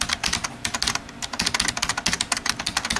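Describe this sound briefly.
Rapid typing on a computer keyboard.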